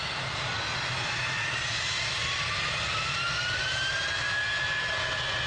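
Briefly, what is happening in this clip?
Airbus A320's IAE V2500 turbofan engines spooling up for takeoff.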